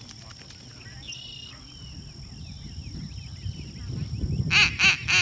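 A duck call blown in three quick, loud quacks near the end, the kind of hail that signals the mark before the bird is thrown and shot at a retriever hunt test.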